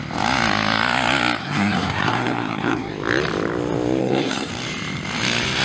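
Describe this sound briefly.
Motocross dirt bike engines revving hard, the pitch rising and dropping again and again through gear changes and throttle blips.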